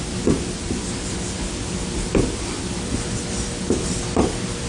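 Writing on a lecture board: a few sharp taps, about half a second in, near the middle and twice near the end, the last the loudest, over a faint steady room hum.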